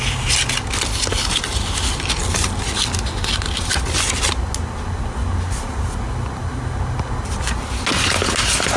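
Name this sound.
paper bag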